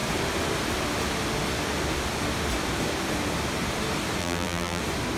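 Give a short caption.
River rapids rushing: a steady, loud, unbroken noise of white water.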